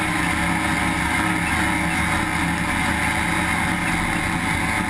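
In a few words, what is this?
dune buggy engine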